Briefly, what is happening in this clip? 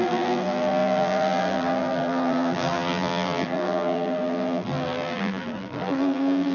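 1969 Camaro Z/28 road-race car's V8 idling unevenly.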